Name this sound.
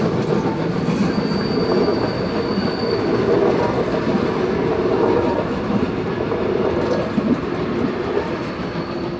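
steam train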